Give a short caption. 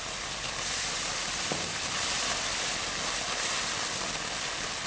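Minced meat sizzling in hot cooking oil in a nonstick wok, a loud steady frying hiss as the meat is stirred and broken up with a silicone spatula.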